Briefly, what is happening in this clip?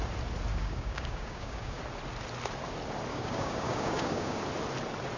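Wind and small waves on a shoreline.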